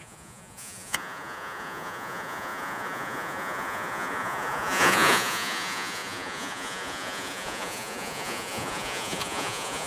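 A sharp click about a second in, then a steady rough hiss as the fuse of a 63 mm firework cake is lit and burns, with a brief louder surge of sparking about five seconds in. The hiss cuts off suddenly near the end.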